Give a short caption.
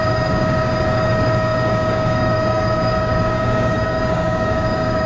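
Steady helicopter engine and gearbox whine, several constant high tones over a low drone, with no change in pitch or level.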